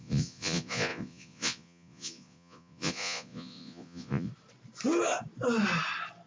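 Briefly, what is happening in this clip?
Trading card packs and cards being handled: scattered light clicks and taps.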